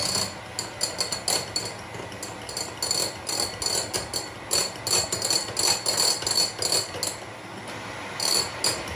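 Electric hand mixer running on low speed, its wire whisk beaters clattering and ticking rapidly against the sides of a glass bowl as they beat a liquid cake batter.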